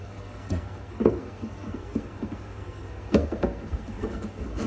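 Scattered clicks and knocks of hard plastic planter parts, the wall panels and a corner post, being handled and fitted together, the sharpest about a second in and just past three seconds in.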